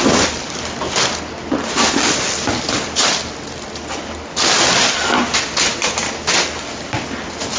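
Crinkly packing stuffing rustling and crackling in short bursts as it is pulled out of a leather tote bag, with a longer, louder rustle about four and a half seconds in.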